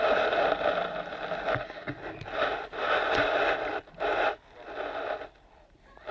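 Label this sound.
camera handling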